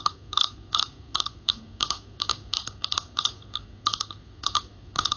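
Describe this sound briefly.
Long fingernails tapping on the face of a light-up pocket watch.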